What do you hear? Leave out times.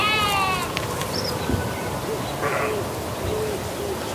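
Farm ambience.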